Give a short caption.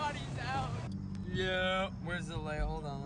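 Several voices shouting and calling out.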